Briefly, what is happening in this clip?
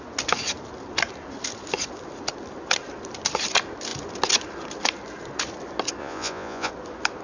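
A thick kukri blade whittling a wooden stick.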